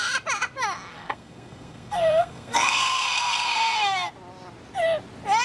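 Amazon parrot giving a string of drawn-out, wavering calls; the longest lasts about a second and a half and falls in pitch at its end, and another begins near the end.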